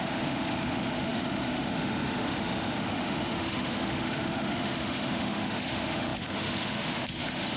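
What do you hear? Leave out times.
Hyundai HX210AL excavator's diesel engine running steadily under load.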